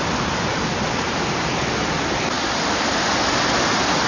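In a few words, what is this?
stream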